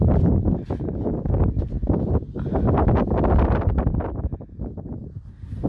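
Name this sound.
wind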